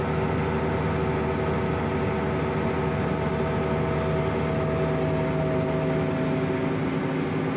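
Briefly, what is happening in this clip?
New Holland T9040 four-wheel-drive tractor running steadily under load while pulling an air drill, heard inside the cab as a constant drone with several steady hums.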